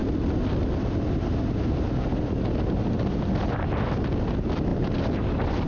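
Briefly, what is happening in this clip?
Steady wind rush buffeting the microphone of a motorcycle at cruising speed, over the low rumble of the bike and its tyres on the road.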